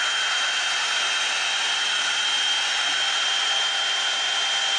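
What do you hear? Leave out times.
Lens cutting machine running steadily while its cutter shapes a sunglass mask lens, a constant high whine over a rushing hiss.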